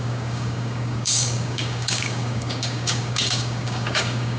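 Sharp metallic clicks and clinks of a torque wrench and socket being fitted and worked on the cam sprocket bolt of a Harley-Davidson Twin Cam cam chest, the loudest clink about a second in, followed by a run of smaller clicks.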